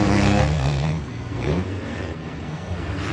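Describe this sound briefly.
450cc four-stroke motocross bike engines revving hard on a dirt track, the pitch rising and falling with the throttle.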